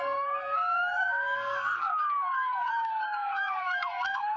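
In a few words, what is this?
siren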